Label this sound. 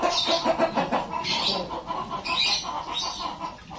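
chicken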